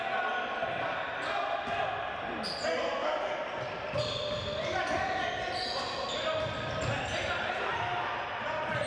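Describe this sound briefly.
Basketball game on a hardwood gym court: the ball bouncing on the floor amid players' and spectators' voices, echoing in a large hall.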